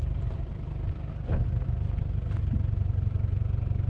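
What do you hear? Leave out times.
120-series Toyota Land Cruiser Prado's engine running as the 4WD creeps along a muddy bush track.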